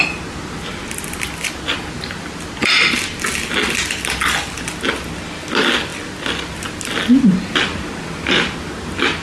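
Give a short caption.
Crusty bread being torn apart by hand and eaten: a series of short sharp crackles of breaking crust and chewing.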